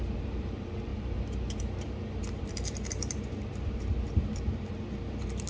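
Light, quick metallic clicking in a few short runs as the small metal parts of a balisong knife's pivot are handled and worked during reassembly, over a faint steady low hum.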